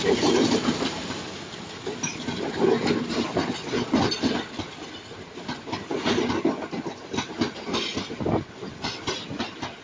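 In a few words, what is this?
passing train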